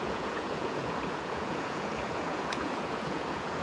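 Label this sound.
stream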